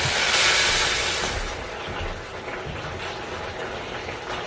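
Water poured into a very hot pan of browned rice, hissing and sizzling loudly at first, then dying down after about a second and a half into a quieter steady sizzle with small crackles.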